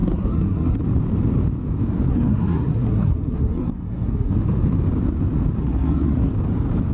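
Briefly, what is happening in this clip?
Riding noise on a BMW R1100RS motorcycle: a steady rush of wind and road noise at speed, with the bike's boxer-twin engine running underneath.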